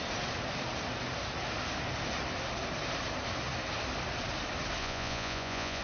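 Empty autorack freight cars rolling past, a steady rumble of steel wheels on rail.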